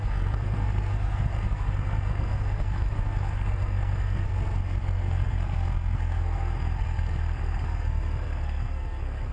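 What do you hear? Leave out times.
1984 BMW R100RS's air-cooled flat-twin engine running under way.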